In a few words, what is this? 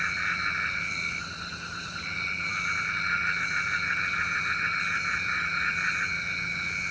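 frog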